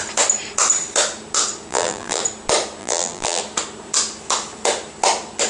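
A steady run of sharp clicks or snaps, about three a second, stopping a little before the end.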